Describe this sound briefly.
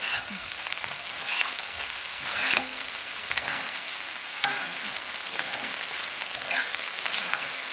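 Egg rice sizzling on a large flat tawa griddle while a metal spatula stirs it, scraping and tapping against the griddle many times.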